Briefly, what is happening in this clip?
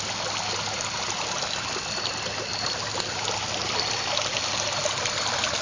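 Shallow creek water running and trickling over rock ledges as a steady, even rush, broken by a few sharp clicks or knocks.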